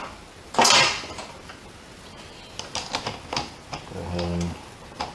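Hands handling a laptop's plastic screen bezel: a short clatter about a second in, then a run of light plastic clicks, and a short low hum near the end.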